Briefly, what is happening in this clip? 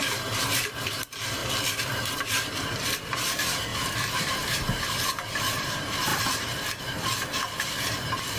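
Coffee beans being stirred in a clay roasting pot.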